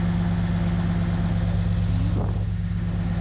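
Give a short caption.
Small excavator's diesel engine running at a steady pitch while its arm and bucket are worked.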